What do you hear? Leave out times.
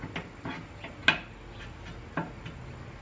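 Light metal clicks and taps from transmission parts being worked into the aluminium 47RE case as the rear servo apply lever and shaft are fitted.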